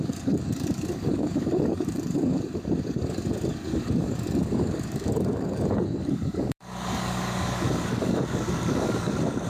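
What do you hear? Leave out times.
Diesel engines of a Mahindra tractor and a JCB 3DX backhoe loader running.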